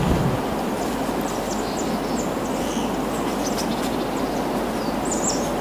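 Outdoor ambience: a steady, even hiss with a few faint, short small-bird chirps, the clearest a little past the middle.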